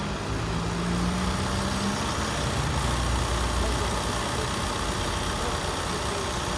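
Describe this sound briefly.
Low, steady rumble of vehicle engines running.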